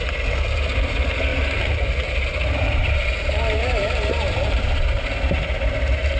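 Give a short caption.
Muffled underwater sound through a submerged action camera's housing: a steady low rumble.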